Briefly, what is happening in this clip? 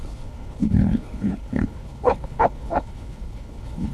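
Backyard hens softly clucking and murmuring as they peck at a pan of mixed seed feed.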